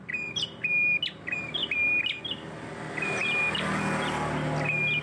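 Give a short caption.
Caged prinia (prenjak) calling vigorously and nonstop.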